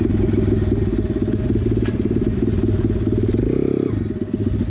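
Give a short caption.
Pit bike's small single-cylinder engine running on the move.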